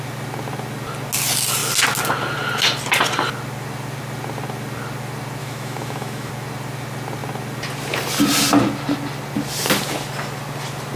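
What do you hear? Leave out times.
Sharp plastic clicks and snaps in several clusters as a Samsung Galaxy S Vibrant smartphone is handled, its battery fitted and back cover snapped on, over a steady low hum.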